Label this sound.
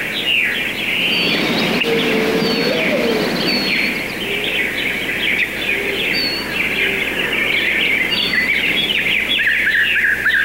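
birds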